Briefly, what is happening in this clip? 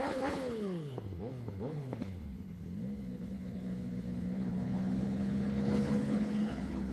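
Motorcycle engines running steadily as a large group rides together.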